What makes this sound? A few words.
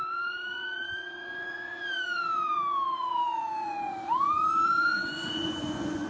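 siren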